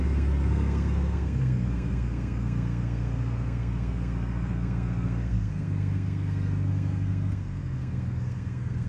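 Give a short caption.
Small passenger ferry's engine running, a steady low hum that steps up and down in pitch several times as the throttle changes.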